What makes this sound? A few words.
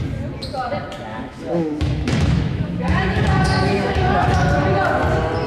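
ball bounce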